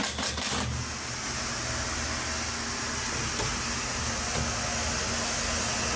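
Milwaukee cordless driver running as it tightens a cable terminal screw on an electricity meter, stopping with a few clicks about half a second in. A steady low hum continues after it.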